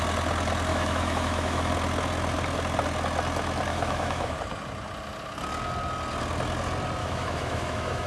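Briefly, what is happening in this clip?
Caterpillar D3 crawler bulldozer's diesel engine running steadily with a low hum as the machine pushes dirt with its blade.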